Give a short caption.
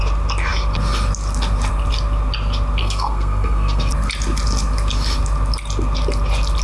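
Close-up eating sounds of kare-kare eaten by hand: wet chewing and lip smacks, with many short sticky clicks and squishes, over a steady low hum.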